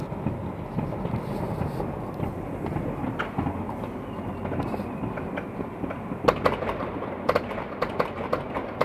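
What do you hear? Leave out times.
Fireworks and firecrackers going off all around at once.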